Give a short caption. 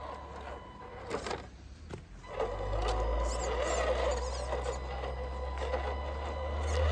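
Small electric motor and gears of a radio-controlled Toyota pickup truck whirring as it drives over dirt.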